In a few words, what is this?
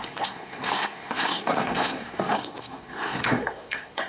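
spoon stirring pot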